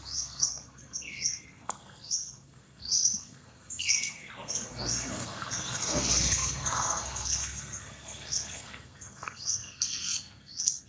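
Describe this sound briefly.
Small birds chirping rapidly and over and over, many short falling chirps.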